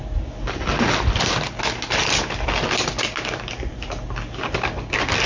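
Makeup items being handled on a table: irregular light clicks, taps and plastic rustling, with a louder clatter near the end.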